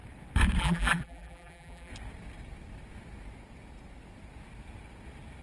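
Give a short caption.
Steady low wind rush on a harness-mounted action camera's microphone high in the air under a parasail.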